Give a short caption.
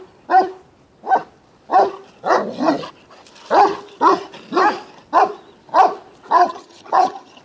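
Romanian Bucovina Shepherd dog barking.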